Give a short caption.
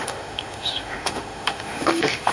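Scattered clicks and light knocks from a VGA monitor cable's plug being handled and pushed into a video card's port on a bare motherboard. A faint steady whine runs underneath.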